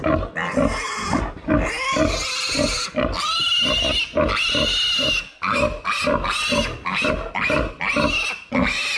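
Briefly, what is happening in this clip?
A piglet squealing in a continuous string of shrill, high-pitched screams, one after another. It is distress squealing while the piglet is held upside down by its hind legs and castrated.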